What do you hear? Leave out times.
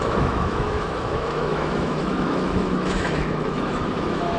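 Riding noise from a bicycle on a rough village road.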